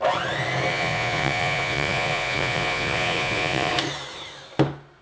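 Electric hand mixer with twin beaters mixing cocoa powder into creamed butter batter in a glass bowl: the motor whine rises as it starts, runs steadily for about four seconds, then winds down and stops.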